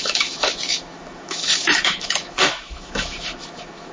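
Football trading cards being handled: cards slid off a stack and set down on the table, with several short scrapes and clicks, the sharpest a bit past halfway.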